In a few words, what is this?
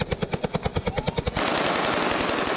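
machine gun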